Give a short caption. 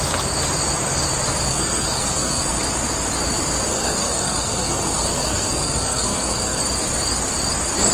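Chorus of crickets or similar insects.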